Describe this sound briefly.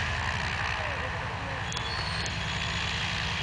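Antonov An-2 biplane's nine-cylinder radial engine running at low power while the aircraft taxis to park.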